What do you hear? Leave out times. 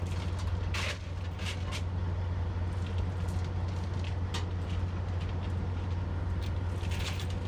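Drilling rig machinery running with a steady low drone, over which come frequent sharp metallic clanks and knocks of chain and tools on the steel rig floor.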